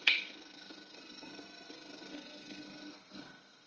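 A single sharp click about a quarter of a second in, then a low steady room hum with faint steady tones.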